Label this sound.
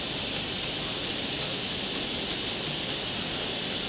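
ventilation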